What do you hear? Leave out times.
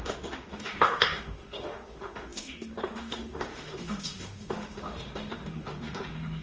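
A person chewing a mouthful of grilled balut close to the microphone: a run of short wet clicks and smacks.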